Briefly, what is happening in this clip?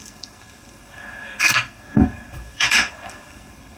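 Slime being kneaded and stretched by hand.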